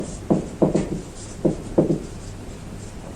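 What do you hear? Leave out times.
Marker pen writing on a whiteboard.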